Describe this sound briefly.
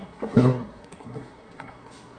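Scattered short crunches and knocks of two people eating crunchy snacks at a table, hands reaching into a plastic container and bowl.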